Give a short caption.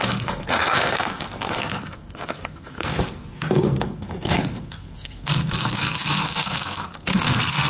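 Plastic pouch crinkling and small hard-wax beads rattling into a wax warmer pot.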